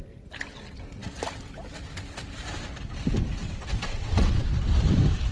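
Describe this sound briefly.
Shallow water sloshing and splashing in the bottom of a wooden fishing boat as freshly netted fish are handled, with scattered sharp knocks and clicks.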